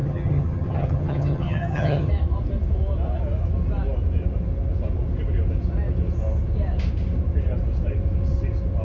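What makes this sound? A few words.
boat engine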